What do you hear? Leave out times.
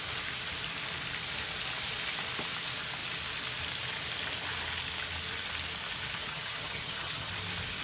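Mud crab pieces frying in hot oil in a nonstick pan, a steady sizzle.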